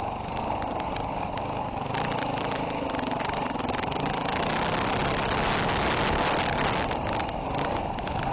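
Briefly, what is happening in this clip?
Off-road vehicle engine running as it drives a rough dirt trail, the engine note rising and falling with the throttle under a loud, continuous rumbling noise.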